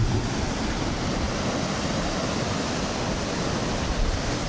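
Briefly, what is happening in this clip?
Heavy storm surf on the Baltic Sea: waves breaking and washing up a sandy beach in a steady roar.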